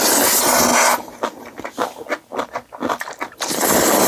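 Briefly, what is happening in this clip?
A person slurping Chapagetti black-bean noodles.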